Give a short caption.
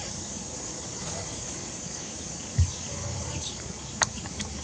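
Newborn kitten mewing in thin, wavering squeaks.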